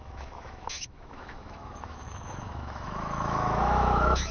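A motor vehicle's engine growing steadily louder over a couple of seconds as it approaches, then cutting off abruptly near the end, with a short rustling burst about a second in.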